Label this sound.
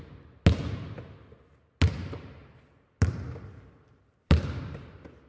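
thumps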